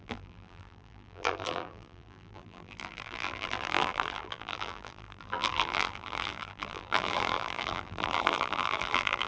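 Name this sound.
paper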